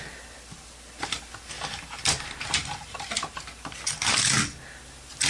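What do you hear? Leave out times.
Toy cars and a plastic toy car-transporter trailer being handled. There are about five bursts of plastic clatter and rattle as the cars are knocked into place on its decks.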